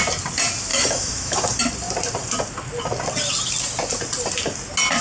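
Two metal spatulas clacking and scraping on a flat metal griddle as pieces of pork offal are turned and chopped. Scattered taps early on, quieter in the middle, then a quick run of sharp clacks near the end.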